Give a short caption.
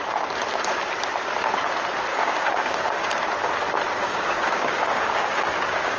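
Car tyres rolling slowly over a loose gravel surface: a steady crackle of small stones crunching and clicking under the wheels.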